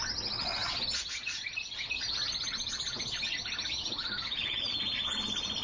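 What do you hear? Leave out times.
Pet cage birds chirping and singing without pause: long high trills and whistles that slide slowly in pitch, mixed with short clicks and chirps.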